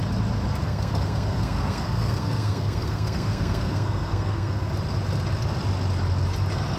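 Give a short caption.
Diesel engine of an unladen truck, heard from inside the cab while driving.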